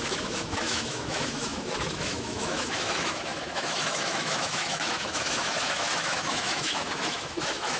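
Clumps of moss being stuffed into a woven plastic sack: irregular rustling and crinkling with many small crackles and soft crunches.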